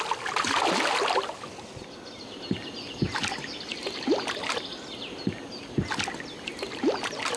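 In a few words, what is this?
fish splashing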